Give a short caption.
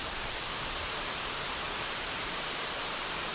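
Steady rushing hiss of a small waterfall pouring down a rock face.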